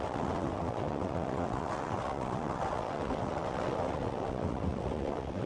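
Heavy storm surf breaking and washing over a rocky outcrop: a continuous rushing of churning water that swells and eases, with wind buffeting the microphone.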